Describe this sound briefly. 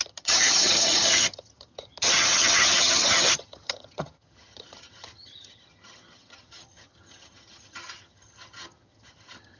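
Aerosol spray can hissing in three bursts as lubricant is sprayed onto a leaking quick-connect air coupler on a truck's air tank.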